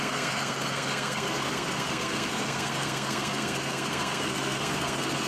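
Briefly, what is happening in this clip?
Helicopter engine and rotor noise heard from inside the cabin in level flight: a steady drone with a low hum under it.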